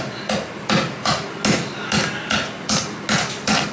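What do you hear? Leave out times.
A hand-held smooth stone pounding boiled potato pieces against a wooden chopping board, crushing them for aloo thechwani.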